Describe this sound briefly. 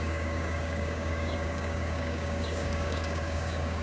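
Diesel air heater running steadily on its highest setting: a steady low hum, mostly the sound of it pulling air in.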